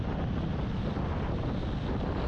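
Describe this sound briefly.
A motor vehicle's engine running steadily with no change in speed, mixed with rumbling wind noise on the microphone.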